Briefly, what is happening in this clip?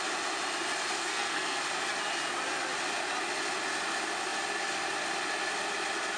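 Claas Lexion combine harvester running steadily under load while threshing, unloading grain through its auger into a trailer driven alongside, with the tractor's engine mixed in. Loud, even machine noise with a steady whine in it.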